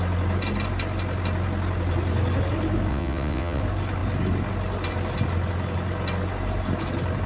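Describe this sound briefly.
Hydraulic excavator's diesel engine running steadily, heard from inside the operator's cab.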